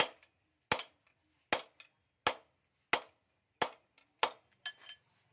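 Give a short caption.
Hand hammer striking a steel punch held in tongs against a steel axe head, stamping a decorative dotted pattern.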